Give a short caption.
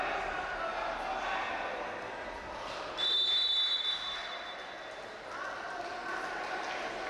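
Voices and chatter echoing in a large sports hall.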